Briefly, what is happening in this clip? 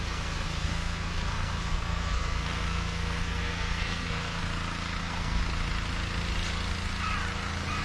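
Outdoor street ambience.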